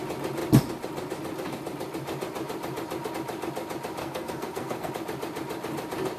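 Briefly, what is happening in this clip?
CNY E960 computerized embroidery machine stitching steadily on a test run after repair, its needle running at a fast, even rate while the hoop steps the fabric.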